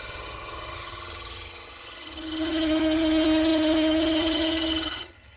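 Wood lathe spinning a resin-and-wood hybrid blank while a gouge cuts it: a steady motor hum with a hissing cut. It starts about halfway in and stops abruptly near the end.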